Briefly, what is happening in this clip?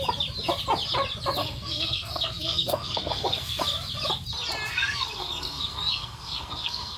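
Chickens calling.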